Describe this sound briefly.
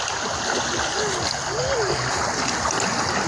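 Shallow river flowing over stones: a steady, even rush of water.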